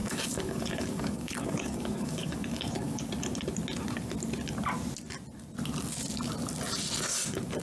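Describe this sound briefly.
Close-miked biting and chewing of a soft cake.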